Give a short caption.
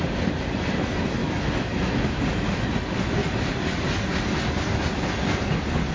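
Freight train cars (boxcars and centerbeam flatcars) rolling past: the steady noise of steel wheels on the rails, with repeated wheel clicks.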